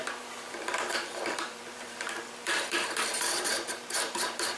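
Nylon lock nut being threaded by hand onto the shank of a toilet fill valve under the tank: a run of small plastic clicks and ticks, the sharpest about two and a half seconds in, with quicker clicks after it.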